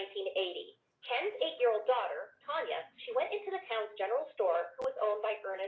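Continuous talking with only brief pauses, the voice thin and cut off at the top, as heard over a telephone line.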